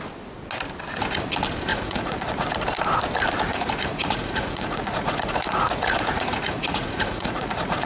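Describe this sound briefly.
Light clicks and rustles, like hands handling small objects.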